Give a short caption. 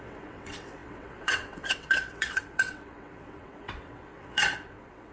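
Small dishes clinking against a glass mixing bowl as spices are tipped in one by one.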